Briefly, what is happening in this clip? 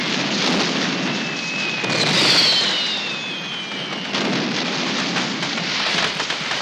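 A mass of fireworks going off together: a continuous crackle and hiss of showering sparks, broken by about four dull booms and a few descending whistles.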